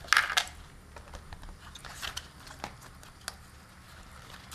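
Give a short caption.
A banana leaf rustling and crinkling as it is handled.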